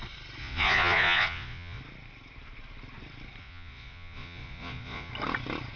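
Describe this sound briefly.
Dirt bikes splashing through a shallow creek.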